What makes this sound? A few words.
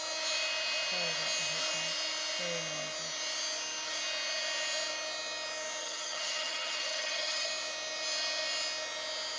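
heat gun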